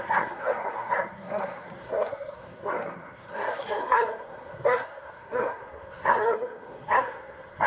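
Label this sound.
dog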